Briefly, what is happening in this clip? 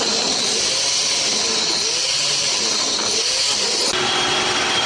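Angle grinder fitted with a cylindrical carving cutter boring into a wooden block, its high whine rising and falling with the load.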